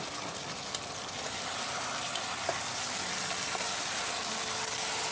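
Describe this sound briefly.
Chicken pieces and lemongrass sizzling in their own juices in a stockpot, a steady frying hiss, with a wooden spoon stirring them now and then.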